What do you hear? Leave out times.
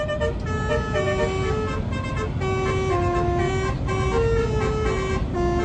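Bus's multi-tone "telolet" (basuri) horn playing a tune of held notes that step up and down in pitch, one after another, over the bus's engine and road rumble, heard from inside the cabin.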